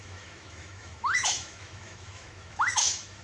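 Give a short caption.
Newborn baby monkey crying: three short coo calls in quick succession.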